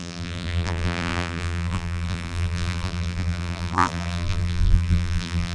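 Steady low rumble of wind on the microphone in an open field, with faint scattered ticks and one short, chirp-like animal call about three and a half seconds in.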